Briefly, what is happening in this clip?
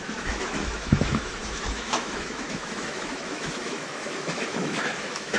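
Shallow creek trickling steadily over rocks.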